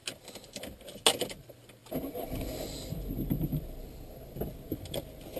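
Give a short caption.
Scattered light clicks and knocks.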